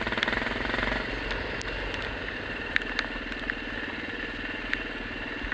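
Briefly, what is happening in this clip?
Yamaha XT600's single-cylinder four-stroke engine running as the motorcycle rides.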